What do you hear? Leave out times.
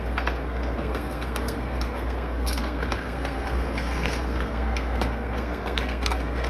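Electric model train rolling along its track.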